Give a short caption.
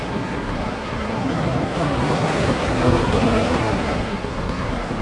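Small waves breaking and washing up a sandy beach.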